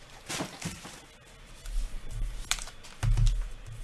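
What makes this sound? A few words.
card pack wrapper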